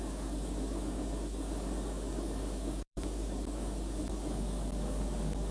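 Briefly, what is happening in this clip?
Television static.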